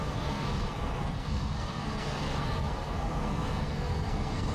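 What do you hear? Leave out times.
Steam-hauled train of A4 Pacific 60019 Bittern pulling away into the distance: a steady rumble of the locomotive and coaches, with some brighter swells.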